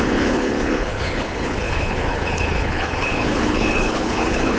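Motorcycle engine running while riding through town traffic, with low wind rumble on the microphone. The engine hum fades about a second in and comes back near the end, and a run of short high beeps, about two a second, sounds in the middle.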